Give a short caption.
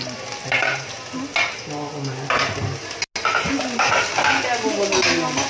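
Onion, garlic and ginger sautéing in hot oil in a stainless steel pot, sizzling steadily, with short clicks and scrapes of a spoon against the pot as it is stirred.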